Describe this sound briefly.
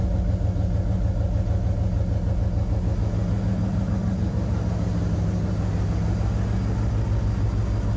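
ProCharger-supercharged 408 stroker V8 idling steadily at about 1,700 rpm with a deep, even, low-pitched note.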